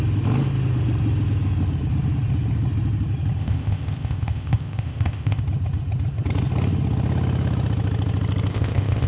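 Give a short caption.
Harley-Davidson Sportster Iron 883's air-cooled V-twin running while the bike is ridden.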